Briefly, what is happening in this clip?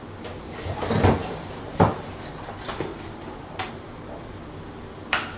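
Several scattered knocks and thumps, like things being handled, set down or shut.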